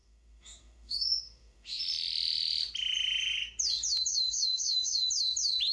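Domestic canary singing: a few faint short chirps, then buzzy rolls, then a quick run of repeated down-sweeping notes, about four a second, that drop to a lower pitch near the end.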